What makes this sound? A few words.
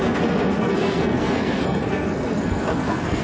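roller coaster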